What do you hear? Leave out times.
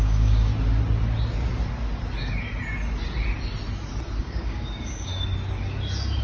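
Birds chirping now and then in the background over a steady low rumble.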